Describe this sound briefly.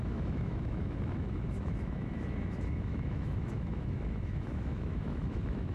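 Airbus A321 jet engines running with a steady low rumble.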